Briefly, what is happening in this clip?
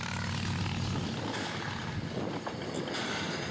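Coffee Pot steam railcar (Steam Motor Coach No. 1) running along the track, getting louder as it comes near and passes.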